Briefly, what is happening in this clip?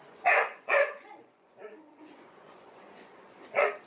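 A dog barking in short, loud barks.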